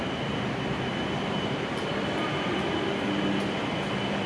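Steady noise of a W7 series Hokuriku Shinkansen train alongside the platform, with a thin high steady whine and faint regular ticks, about two or three a second, from about halfway through.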